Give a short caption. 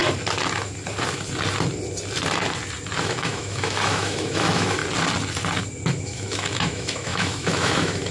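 Plain gym chalk blocks crushed and crumbled between bare hands: dry crunching and crackling as the chunks break apart and the powder grinds between the palms. Irregular sharp snaps come throughout.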